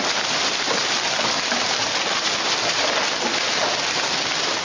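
Hailstorm: a dense, steady hiss of large hailstones and rain pelting down on the ground.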